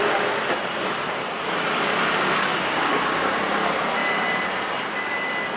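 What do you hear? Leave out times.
Street traffic: motor scooter and car engines on a city street.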